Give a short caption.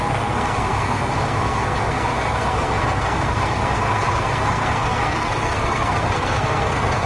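Heavy diesel engine running steadily at a constant speed, with no revving: a low hum with a thin, steady whine above it.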